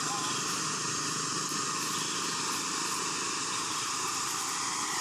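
Steady outdoor background hiss, with a sharp click at the start and a couple of faint short chirps.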